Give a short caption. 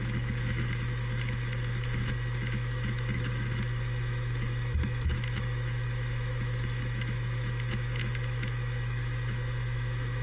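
Seagate Barracuda ES ST3250820NS 7200 rpm hard drive seeking at random: loud, rapid, dense clicking and chatter of the head actuator, an odd clicking that is normal for these drives.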